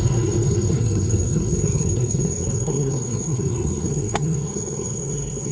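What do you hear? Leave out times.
Outdoor ambience: a steady high-pitched insect drone over a low, steady engine-like hum.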